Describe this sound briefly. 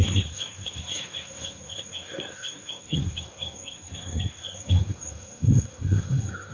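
Outdoor wildlife ambience.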